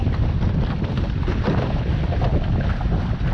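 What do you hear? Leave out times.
Wind buffeting the microphone over the rushing and splashing of water along a Class A catamaran's hull under sail, with many short splashes of spray.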